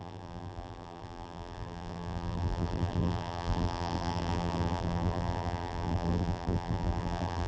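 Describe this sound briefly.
BMW M2 Competition's twin-turbo straight-six and tyres running on the road, under heavy wind buffeting on the microphone.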